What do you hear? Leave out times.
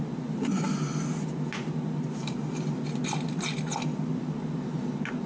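Small metallic clinks, taps and scrapes with a few short rustling hisses, from hand work with a wrench and bleeder tubing at a Jeep's rear brake bleeder screw during brake bleeding, over a steady low hum.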